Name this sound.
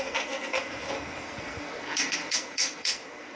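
spoon on can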